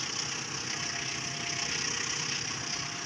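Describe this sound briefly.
Container freight wagons rolling past close by: the steady rolling noise of steel wheels on the rails, with a steady high hiss over it.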